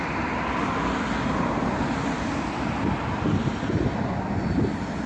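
Class 56 diesel-electric locomotive, DCR 56091, running its engine under power as it gets the train away, heard at a distance as a steady rumble with uneven louder surges about halfway through.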